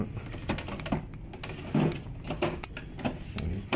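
Sharp clicks and knocks of a printer's hard plastic casing being handled, a few in the second half, the loudest about one and a half seconds in, with voices talking underneath.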